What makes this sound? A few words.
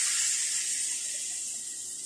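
frying food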